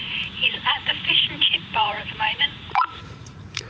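A woman's voice answering over the small loudspeaker of a Retevis PMR446 walkie-talkie, thin and tinny, with the top and bottom cut away by the radio. It ends in a short beep as her transmission ends, about three seconds in.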